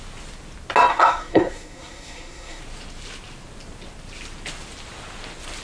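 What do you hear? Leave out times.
Gloved hands handling medical supplies on a trolley.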